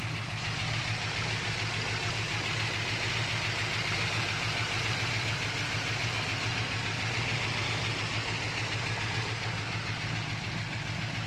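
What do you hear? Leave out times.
A 1963 Chevrolet C-10's 350 V8, fitted with headers and dual exhaust, idling steadily, with a slight lifter noise from the driver's side.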